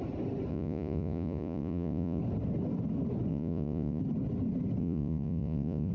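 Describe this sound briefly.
Steady jet engine and airflow noise heard inside an airliner cabin during the descent to landing.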